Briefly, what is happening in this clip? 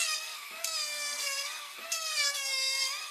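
Electric hand planer cutting across a wooden log slab.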